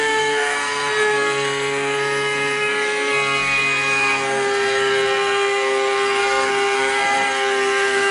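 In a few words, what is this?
thickness planer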